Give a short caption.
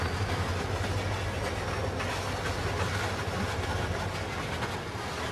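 DCC sound decoder in an HO-scale SD40-2 model diesel locomotive playing a diesel engine rumble through its small speaker as the model rolls slowly along the track.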